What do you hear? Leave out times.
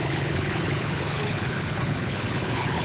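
Motor scooter engine running steadily at low speed, heard close up from the rider's seat.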